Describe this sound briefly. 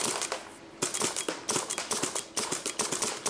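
High-pressure-air paintball marker fired in a fast, unbroken string of shots.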